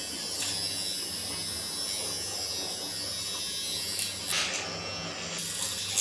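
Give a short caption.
A faint, steady low electric buzz, with a few light clicks from items being handled.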